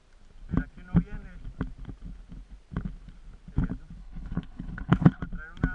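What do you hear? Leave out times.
Irregular knocks and a low rumbling of handling noise from a camera carried along a rocky dirt trail, with faint voice-like sounds now and then.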